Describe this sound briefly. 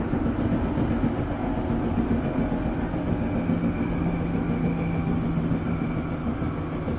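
JR East 205 series electric train running between stations, heard from inside the passenger car. A steady rumble of wheels on rail carries faint whining tones and slowly gets a little quieter.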